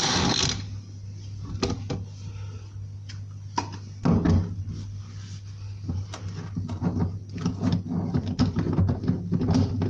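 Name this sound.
blender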